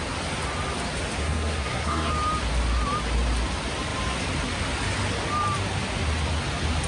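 Steady rain falling, an even hiss, with low rumbling that comes and goes and a few faint short whistles.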